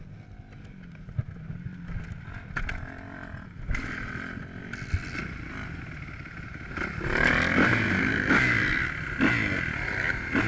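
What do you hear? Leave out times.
Kawasaki KX250F four-stroke single-cylinder motocross engine heard from an onboard camera while riding.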